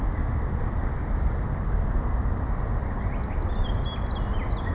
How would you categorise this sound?
Soundscapes > Nature